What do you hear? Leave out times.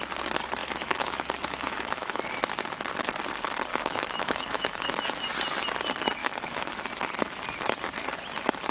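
Steady rain, a dense patter of many small drops at an even level.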